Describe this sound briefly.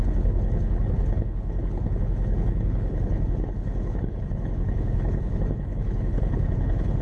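Cessna 172N's four-cylinder Lycoming O-320 engine running steadily at low power on the ground, heard from inside the cockpit as an even, deep drone.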